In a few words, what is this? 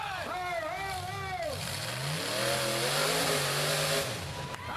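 buggy engine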